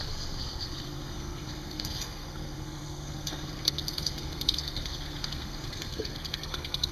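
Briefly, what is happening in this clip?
A buzzbait with an aluminum blade being slowly retrieved across the water surface, its blade churning and squeaking in a steady fast chatter, over a low steady hum.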